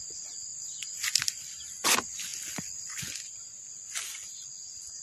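Insects chirring steadily at a high pitch, with several short rustles and knocks scattered through, the loudest between about one and two seconds in.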